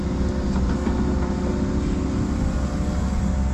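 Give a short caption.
Hyundai 140 tracked excavator running steadily under load while digging clay, its engine and hydraulics holding several steady tones that shift as the boom and bucket work.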